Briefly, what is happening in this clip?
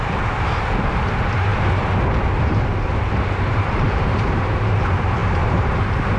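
Steady rush of wind on a bicycle-mounted camera's microphone, with road and tyre noise from riding at race speed.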